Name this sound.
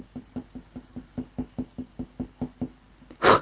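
pencil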